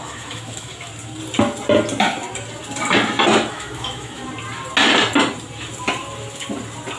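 Dish clatter: a string of short clinks and knocks from a plate being handled, the loudest about five seconds in.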